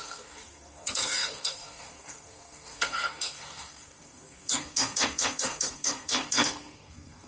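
Stainless wire-mesh skimmer and fork scraping and clinking against a metal kadhai as fried moong dal fritters are lifted out of the hot oil, with a faint sizzle underneath. About four and a half seconds in comes a quick run of about ten sharp metal taps, some five a second.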